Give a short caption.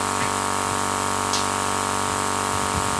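Steady hiss with a buzzing electrical hum, the background noise of a sound system, with a couple of faint clicks.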